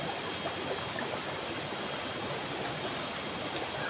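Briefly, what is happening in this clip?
Shallow river flowing swiftly around rocks: a steady, even rush of running water.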